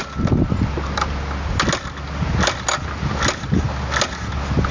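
Vintage scrambler motorcycle being kick-started on its stand: a string of sharp clacks, several kicks, as the engine is spun over without yet catching.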